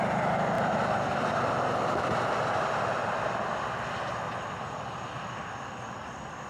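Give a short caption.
Ford Expedition SUV passing on the road.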